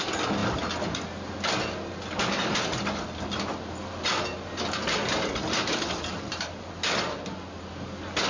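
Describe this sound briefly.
Caterpillar tracked hydraulic excavator's diesel engine running steadily while its steel bucket digs into a pile of broken rock, with rocks cracking, knocking and clattering.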